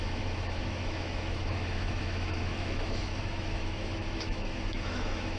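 John Deere 6190R tractor's six-cylinder diesel engine running steadily under ploughing load, heard from inside the cab as an even low drone.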